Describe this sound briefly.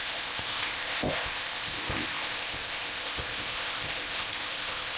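Pineapple fried rice sizzling steadily in a skillet while a wooden spoon stirs it, scraping and knocking against the pan now and then.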